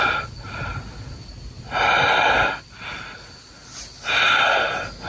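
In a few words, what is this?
breathing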